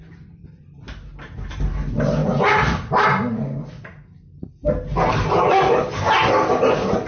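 A German shepherd and a stray dog fighting: two loud bouts of barking and snarling, the first from about one and a half seconds in, the second starting about five seconds in.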